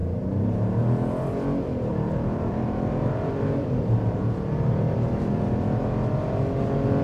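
A 1.3-litre turbocharged three-cylinder engine under hard, full-throttle acceleration from a standstill to about 60 mph, heard from inside the cabin. Its note climbs in pitch, dips twice in the first half, then holds fairly steady as speed builds.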